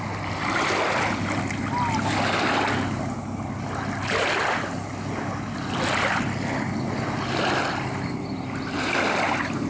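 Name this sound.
water lapping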